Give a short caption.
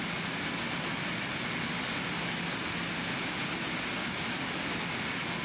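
Even, steady roar on an underground station platform as a Long Island Rail Road M7 electric train pulls away into the tunnel, with a low steady hum and faint steady whines mixed in.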